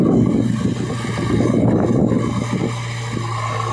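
Diesel engines of a JCB 3DX backhoe loader and a Mahindra tractor running steadily as the backhoe arm swings up to load the trolley. The engine noise surges near the start and again about two seconds in.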